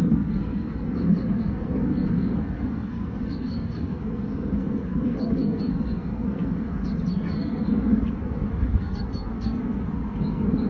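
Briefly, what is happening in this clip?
Small birds chirping over a steady low outdoor rumble.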